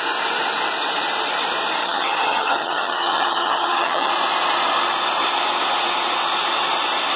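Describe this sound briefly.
Industrial machine running with a steady, even whir and a faint high tone.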